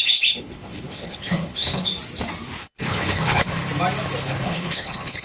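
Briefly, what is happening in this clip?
Sunbird (sogon) singing: fast, high, buzzy trills and chattering.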